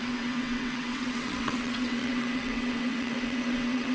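Faulty computer power supply just switched on, giving a steady low electrical hum with a hiss over it, a little louder about a second in. The unit is burnt inside and smokes when powered.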